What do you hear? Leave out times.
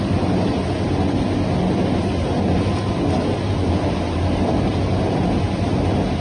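Steady low rumbling noise of running machinery.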